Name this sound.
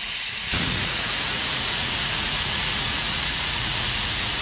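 steam locomotive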